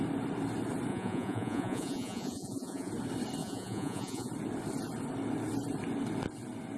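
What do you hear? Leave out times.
Drum roasting machine running, its rotating drum pouring roasted seeds out of the front opening in a steady stream.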